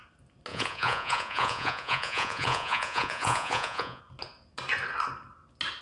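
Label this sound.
stirring utensil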